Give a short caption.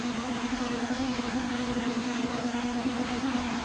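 Hovering drone's motors and propellers humming steadily: an even, unchanging hum with one strong pitch and fainter higher tones over a rushing hiss.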